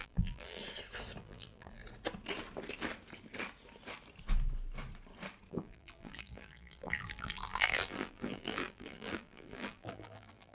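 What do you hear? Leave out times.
Close-miked crunching and chewing of pani puri: crisp hollow fried puri shells cracking as they are bitten, with wet chewing between.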